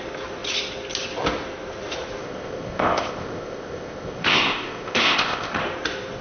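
Handling noises of a steel combination wrench and a roll of thread-seal tape: a string of short knocks and clinks, the sharpest about two and a half seconds in and again around four to four and a half seconds in, over a faint steady hum.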